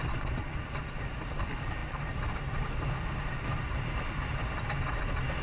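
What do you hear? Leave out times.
A vehicle running steadily, heard as a constant low rumble, with a few short knocks along the way.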